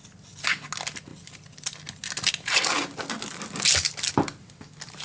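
Wrapper of a beef meat stick being torn open and peeled off by hand, crinkling in short scattered crackles, loudest about three and a half seconds in, with one sharp click just after.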